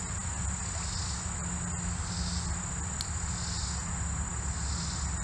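Insects calling in summer woods: a steady high trill with a softer buzz pulsing about every second and a quarter, over a low steady rumble.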